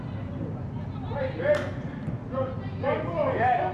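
Voices shouting and calling out at a football match, louder and busier in the second half. One sharp knock comes a little before the middle.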